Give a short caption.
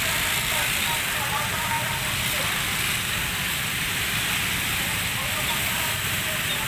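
Traffic jam of motorbikes and scooters: many small engines idling and creeping forward as a steady low rumble, with people's voices in the background and a couple of brief clicks.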